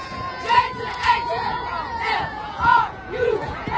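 Cheerleaders shouting a cheer together in short, rhythmic called-out phrases, with crowd noise around them.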